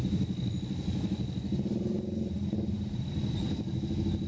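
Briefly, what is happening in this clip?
Many small motorcycle and motorcycle-tricycle engines running at low speed as they crawl past in a dense line, a loud, steady blend of engine noise.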